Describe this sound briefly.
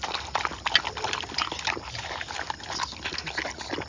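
Rottweiler puppy eating a wet mix of kibble, rice and curd from a steel bowl: a steady run of irregular wet smacking and chewing clicks.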